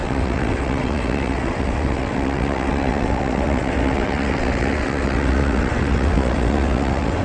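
Freight train cars rolling past at a distance, a steady rumble and hiss that swells a little past the middle.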